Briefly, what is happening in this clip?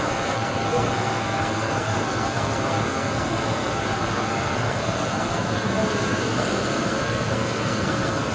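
Correa CF-25 bed-type CNC milling machine running a cut with coolant spraying: a steady mechanical hum and hiss with a few faint steady tones, unchanging throughout.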